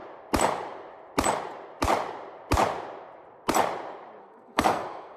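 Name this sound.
handgun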